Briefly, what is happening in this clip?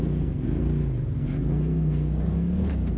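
Side-by-side UTV engine, heard from the cab while the machine is driven along a rough trail.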